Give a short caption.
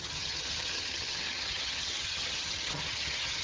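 Chopped tomatoes and vegetables sizzling in a frying pan while being stirred with a spatula, with scattered scrapes and knocks against the pan.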